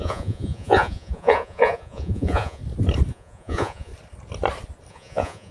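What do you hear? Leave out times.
A pig grunting.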